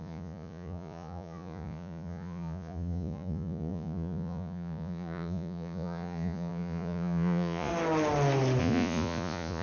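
Propeller engine of an aerobatic plane droning with a steady note that grows louder as it approaches. It passes close about eight seconds in, the loudest point, and its pitch drops steeply as it goes by. Crowd voices can be heard faintly underneath.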